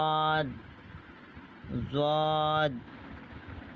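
A voice recites two Arabic letter names from the alphabet chart, ṣād and then ḍād about two seconds later, each drawn out on a steady pitch for under a second. A steady background hum fills the gaps between them.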